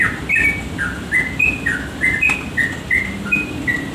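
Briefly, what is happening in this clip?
Female yellow-vented bulbul (trucukan) calling.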